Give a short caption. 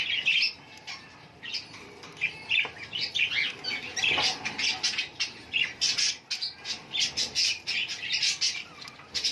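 A small flock of budgerigars chattering with quick, short chirps and squawks, with wings fluttering in bursts as they bathe and feed among wet purslane leaves.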